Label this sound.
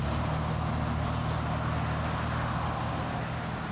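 vehicle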